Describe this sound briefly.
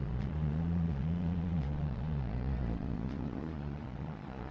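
Street traffic.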